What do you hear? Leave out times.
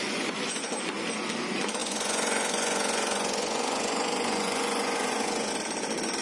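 Electric jackhammer hammering into a concrete pavement slab, breaking it up, running almost without a break.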